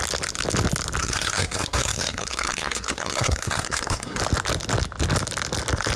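Plastic packaging rustling and crinkling in the hand as a drywall anchor is picked out of a curtain-rod hardware package, a steady run of irregular crackles.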